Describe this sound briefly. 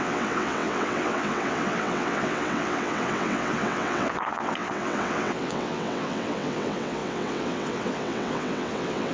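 Shallow stream water flowing over rocks, a steady rush.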